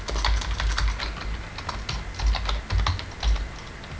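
Typing on a computer keyboard: a quick, irregular run of faint key clicks with soft low thuds from the keystrokes.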